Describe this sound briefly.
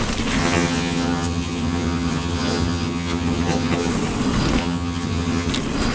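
Mountain bike riding a dirt trail.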